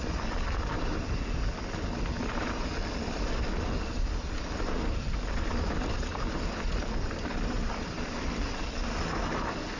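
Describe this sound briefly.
Mountain bike riding fast down a dirt trail, heard from a camera on the rider: a steady rush of wind over the microphone and the rumble of the tyres, with occasional knocks and rattles over bumps.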